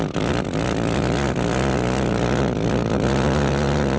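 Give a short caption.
Homemade valveless pulse jet running.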